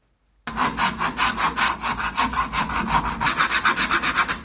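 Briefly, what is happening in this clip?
A hand rasp worked in quick back-and-forth strokes on a wooden hatchet handle clamped in a bench vise, in two long spells.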